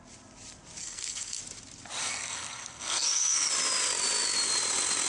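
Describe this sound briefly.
Oregon PowerNow 40-volt battery chainsaw's electric motor running with a high whine as its chain cuts through a log. The pitch sags under load and rises when the chain frees.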